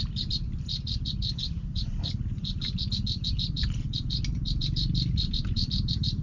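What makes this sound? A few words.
insect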